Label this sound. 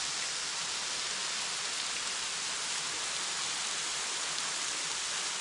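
waterfall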